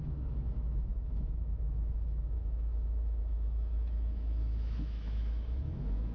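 Porsche 930 Turbo's air-cooled turbocharged flat-six running under way, heard from inside the cabin as a loud, steady low rumble with road noise. The rumble dips briefly near the end, then picks up again.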